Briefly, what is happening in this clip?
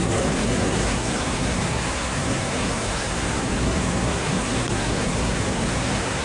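Steady rain falling.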